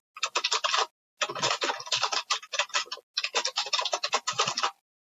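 Rapid typing on a computer keyboard: a run of quick key clicks with two short pauses, stopping near the end.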